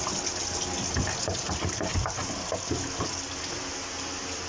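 Engine coolant trickling and dripping out of the opened thermostat housing, with scattered light clicks and knocks as the metal housing is handled.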